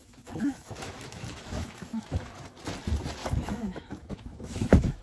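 A cardboard box being opened and pulled off: a knife slitting packing tape, then cardboard scraping and knocking as the box is lifted, with a loud thump about five seconds in.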